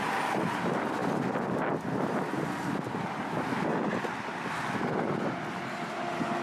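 Highway traffic passing below: a continuous roar of tyres and engines, with several vehicles swelling loud and fading as they go by, the biggest about one and a half seconds in.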